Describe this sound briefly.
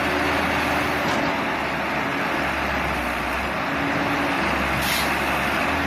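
John Deere 595D wheeled excavator's diesel engine running under working load as the machine swings and lowers its boom. The low engine note shifts up and down several times as the hydraulics are worked.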